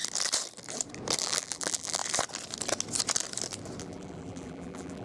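Foil trading-card pack wrapper being torn open and crinkled by hand: a dense run of sharp crackles for about the first three and a half seconds, then fainter rustling.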